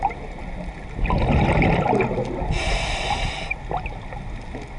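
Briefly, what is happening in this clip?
Scuba diver breathing through a regulator underwater: a short hiss of inhaled air.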